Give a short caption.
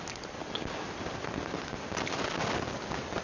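Bite into a raw bilimbi (belimbing wuluh) fruit coated in sambal.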